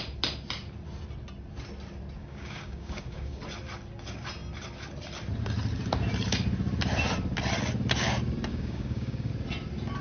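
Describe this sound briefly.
Moulding sand scraping and rubbing as a lattice pattern is pressed and bedded into a sand mould by foot and by hand.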